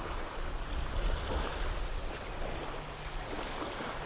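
Small waves washing up and breaking on a sandy shore, with wind buffeting the microphone as a steady low rumble.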